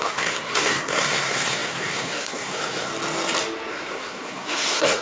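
Single-edge razor blade scraping and trimming cured fiberglass cloth and resin along a panel's edge: a series of uneven rasping strokes, with one sharp tick about halfway through.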